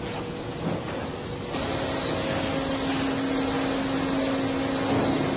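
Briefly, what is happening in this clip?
Sawmill lumber-sorting machinery running with a steady mechanical din.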